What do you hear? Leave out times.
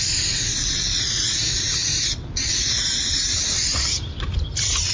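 Aerosol spray paint can hissing as paint is sprayed onto a brick wall.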